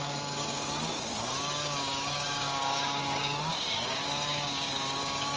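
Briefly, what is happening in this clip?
Homemade engine-driven circular sawmill ripping a mahogany log.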